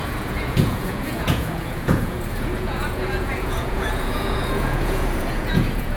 Xingzheng St., Xindian Dist. - Traditional markets
Xindian District, New Taipei City, Taiwan, 7 November 2012